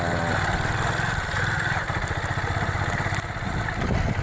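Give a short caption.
A small motorcycle engine running steadily at low speed, a low, even putter.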